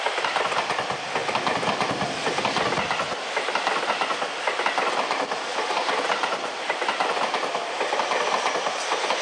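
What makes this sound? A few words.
train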